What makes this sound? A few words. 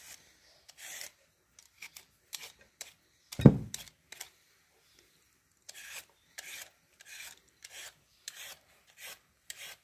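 vegetable peeler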